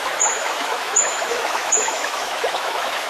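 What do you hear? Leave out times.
Steady running water of a stream splashing over rocks.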